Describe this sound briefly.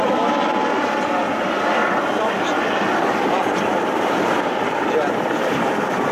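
Steady wind and water noise on board a boat under way.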